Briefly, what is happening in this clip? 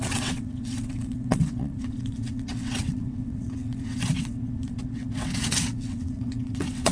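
Cardboard packaging being handled.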